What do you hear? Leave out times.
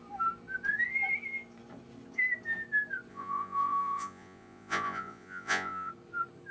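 A person whistling a slow tune, one wavering pitch moving up and down in short phrases.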